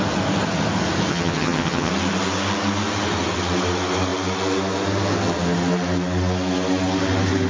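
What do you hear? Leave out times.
Racing motorcycle engines running together at high revs, a loud continuous drone.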